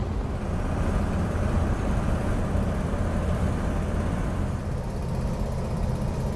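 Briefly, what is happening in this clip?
Vehicle driving at speed: a steady engine drone under road and wind noise.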